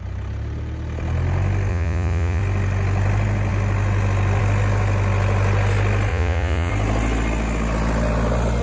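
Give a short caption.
Zetor 4340 tractor's diesel engine working under load, pulling a three-furrow plough through the soil.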